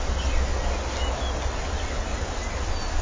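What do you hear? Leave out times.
Outdoor ambience: a low rumble.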